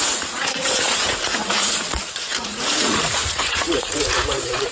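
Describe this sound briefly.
Dry leaf litter and twigs crunching and crackling irregularly as people move through dry brush.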